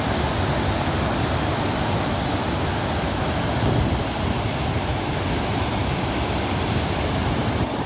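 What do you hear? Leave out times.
Tons River in flood, its muddy, swollen water rushing through a gorge with a steady, loud roar.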